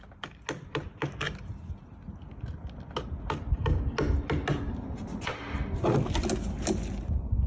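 Knife cutting fish on a bamboo cutting board: a string of sharp, irregular clicks and taps as the blade works against the board, coming in clusters.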